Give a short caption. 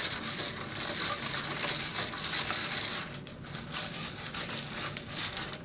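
A hand-cranked 3D-printed plastic ball screw running: the steel balls click and rattle as they roll through the plastic nut's recirculating channel, a continuous crackling clatter.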